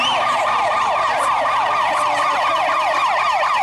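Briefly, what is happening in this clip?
Several emergency-vehicle sirens of an ambulance convoy sounding at once, their fast rising-and-falling sweeps overlapping into a loud, unbroken wail.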